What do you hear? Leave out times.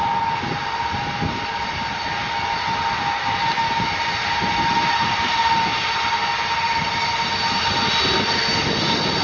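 Ilyushin Il-76TD's four Soloviev D-30KP turbofan engines running as the jet taxis and turns: a steady whine with a fainter, higher whistle over a low rumble.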